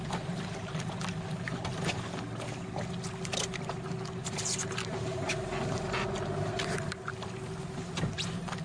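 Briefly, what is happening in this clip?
Small outboard motor running steadily at low revs, a constant low hum, with a few scattered light clicks and knocks.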